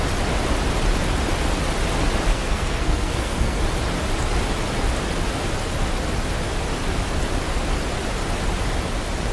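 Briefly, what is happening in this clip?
Whitewater river rushing over boulders below a waterfall: a steady, unchanging rush of water.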